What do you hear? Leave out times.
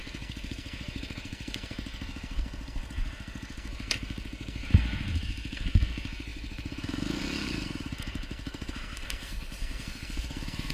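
Yamaha dirt bike engine running.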